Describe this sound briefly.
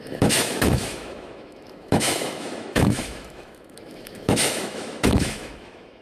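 Aerial fireworks going off shot after shot.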